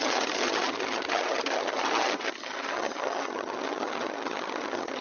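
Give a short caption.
Wind rushing over a phone microphone on a moving motorbike, a steady loud hiss with no clear engine note.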